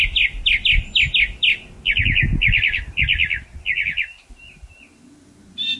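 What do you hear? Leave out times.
Northern mockingbird singing: phrases of rapid, repeated notes, each run off several times in a row with short pauses between.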